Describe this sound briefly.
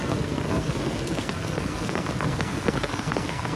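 Heavy rain falling steadily, thick with close drop impacts.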